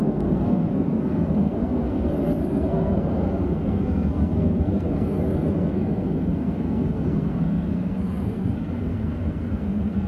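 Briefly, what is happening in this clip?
Jet aircraft engines with a loud, steady roar.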